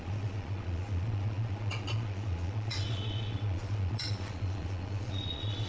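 A steel spoon clinking against stainless-steel bowls a few times, some strikes leaving a short high metallic ring, over a steady low hum.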